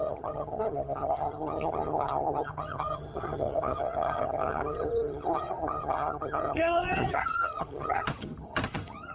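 A dense chorus of snow goose calls, many overlapping high honks. About eight seconds in, a quick run of shotgun shots cracks out over the calling.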